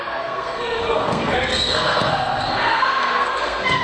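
Volleyball rally in a sports hall: players' calls and shouts, with sharp smacks of the ball being hit, the last a spike near the end, all echoing in the hall.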